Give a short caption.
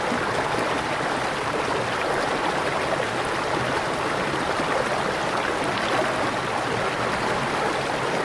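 Fast-flowing freshwater creek water rushing steadily: an even hiss of moving water with faint scattered ticks and crackles.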